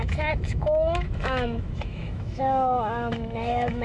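A young girl's voice talking in a car, drawn out into a long held note about two and a half seconds in, over the steady low rumble of the car's cabin.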